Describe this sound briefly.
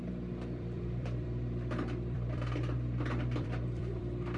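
A steady machine hum, with scattered clicks and knocks over it.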